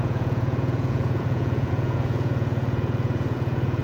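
A motorbike engine running steadily at low speed, with a fast, even pulse.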